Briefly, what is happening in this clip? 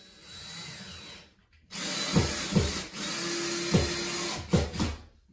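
Cordless drill driving a screw for a blind mounting bracket into the wall.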